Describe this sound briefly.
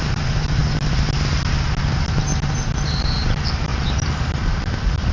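Seaside outdoor ambience: a steady low rumble and hiss of surf and wind on the microphone.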